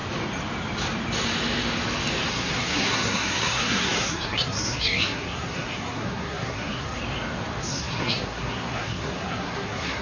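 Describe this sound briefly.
Small backyard songbirds giving quick, sweeping chirps in several short bursts over a steady outdoor hiss.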